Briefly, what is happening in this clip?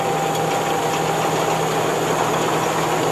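Tracked rice combine harvester running steadily as it cuts standing rice, a continuous machine hum with a couple of held tones that grows slowly louder as it comes closer.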